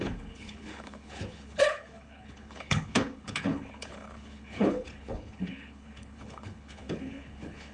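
Irregular knocks and clunks of an old brass shower valve body and its copper pipes being worked loose and knocking against the wall opening and framing, with one short pitched squeak about one and a half seconds in.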